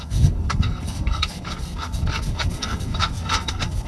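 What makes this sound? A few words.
gearbox mounting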